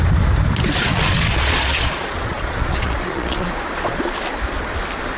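A thrown rock splashing into a river about a second in.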